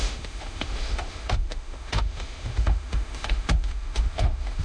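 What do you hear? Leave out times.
Plastic interior trim clicking and knocking as a 4Runner's center console trim panel is handled and pressed down into its snap clips.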